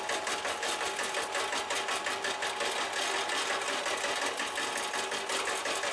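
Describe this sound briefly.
Benchtop drill press running steadily, its bit drilling holes through the soft plastic base of a socket outlet. A motor hum comes with a rapid, even ticking.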